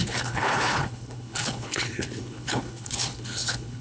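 Pages of a paperback coloring book being turned and handled: faint paper rustling with a few light ticks, over a low steady hum.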